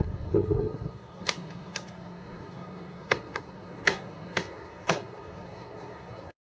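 Wind buffeting the microphone for about a second and a half, then a steady low hum with six sharp, separate clicks. The sound cuts off abruptly a little before the end.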